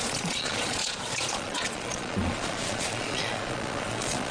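Spoon stirring beans in water in a stainless steel Instant Pot inner pot: liquid sloshing, with a few short knocks of the spoon against the pot.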